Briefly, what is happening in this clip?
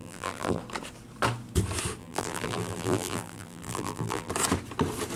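Carded toy cars in plastic blister packs being handled and pulled out of a cardboard case.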